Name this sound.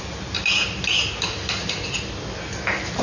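spoon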